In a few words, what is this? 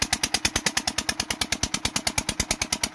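diesel water pump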